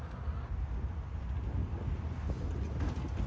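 Steady low rumble of a tram running, with wind buffeting the microphone.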